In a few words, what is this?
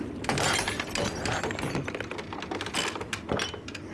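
boat clatter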